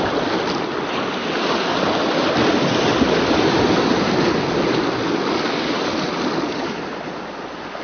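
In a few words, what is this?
ocean waves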